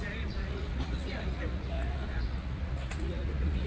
Wenchang Park, Taoyuan County - Hot noon
Chat with a group of elderly people under the big tree, Sony PCM D50 + Soundman OKM II
Taoyuan County, Taiwan